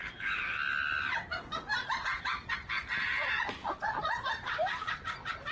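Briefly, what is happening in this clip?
Chickens squawking and clucking in a scuffle, with many quick sharp scuffling noises throughout.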